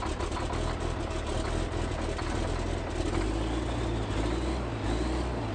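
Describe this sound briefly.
Duramax diesel pickup truck being started.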